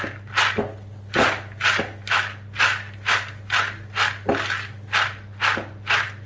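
Fried peanuts being tossed in a red plastic colander to mix in fried shallots: a rhythmic rattling swish of nuts against the plastic, about two tosses a second, over a steady low hum.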